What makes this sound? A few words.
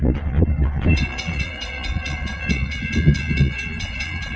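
train horn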